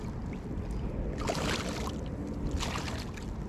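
Water splashing and sloshing at a fishing kayak, in two short splashy bouts about one and a half and two and a half seconds in, over a steady low rumble.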